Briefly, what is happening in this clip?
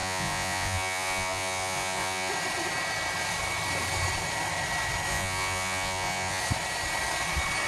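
Compact handheld hair dryer switched on, blowing steadily with a rush of air and a high motor whine.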